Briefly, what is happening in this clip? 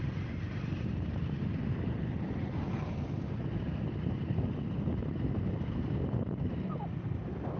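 Wind buffeting the phone's microphone: a steady, fluttering low rumble with a few brief brighter rustles.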